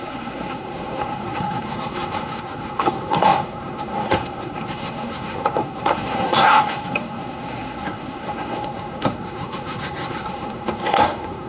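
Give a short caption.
Kitchen knife cutting raw chicken on a cutting board: quiet slicing and scraping.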